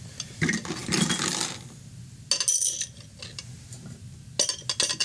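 Metal Glock pistol parts clicking and clinking against a glass beaker and the cleaner's stainless tank as they are handled, with a short clatter about a second in and another a little later.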